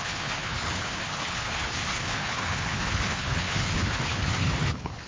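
Steady outdoor rushing noise, with irregular low rumbles about two and a half to four and a half seconds in. It cuts off suddenly about four and a half seconds in, leaving a quieter background with a few faint clicks.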